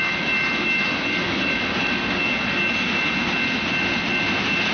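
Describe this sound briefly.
Freight train rolling past at close range, its wheels clacking over the rail joints, with a diesel locomotive passing mid-train. Several steady high-pitched ringing tones sound above the wheel noise throughout.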